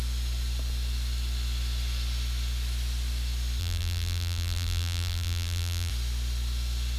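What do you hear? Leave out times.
Steady low electrical mains hum with a faint hiss above it, unchanging throughout.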